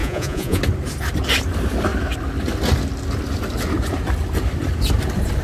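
Boat engine idling with a steady low hum, with scattered light clicks and knocks.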